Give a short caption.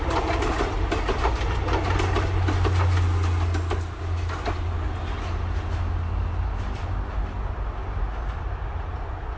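Philippine National Railways diesel train with a steady low engine rumble.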